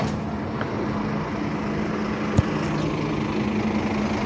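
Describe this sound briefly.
Scania double-decker bus engine running steadily at a stop, a low even hum.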